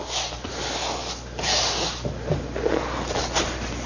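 Hands rubbing and smoothing a vinyl upholstery cover over a foam bench pad, giving soft swishing strokes: a short one near the start and a longer one about one and a half seconds in, with lighter rubbing after.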